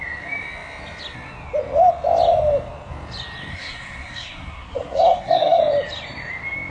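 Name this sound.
dove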